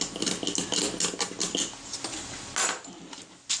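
A small steel tool picking and scraping at a glue-covered screw on the metal body of a Retina IIa camera: a quick run of light metallic clicks for about two seconds, then one sharper click a little under three seconds in.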